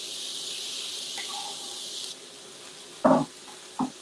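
Diced tomatoes sizzling hard in a hot oiled frying pan, a loud hiss of steam that drops to a softer sizzle about two seconds in. Two short louder sounds break in near the end.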